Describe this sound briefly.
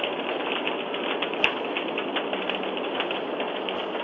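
Crackling of a house fire burning close by, with scattered sharp pops, heard through a doorbell camera's small microphone.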